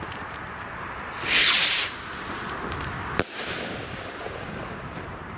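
Small Funke Liliput brocade firework rocket bursting with one sharp, short bang a little under three and a half seconds in. About one and a half seconds in, a loud rushing hiss lasts under a second.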